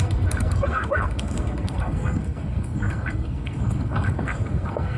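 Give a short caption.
Ducks quacking in short calls.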